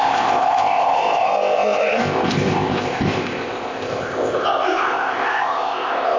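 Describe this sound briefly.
Indoor volleyball rally: the ball is struck hard by hand several times, sharp smacks echoing in a sports hall, over continuous voices from players and crowd.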